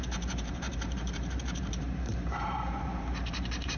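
A plastic scratcher tool scraping the scratch-off coating from a paper lottery ticket in rapid, short, repeated strokes.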